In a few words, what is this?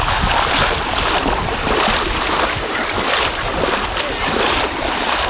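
wind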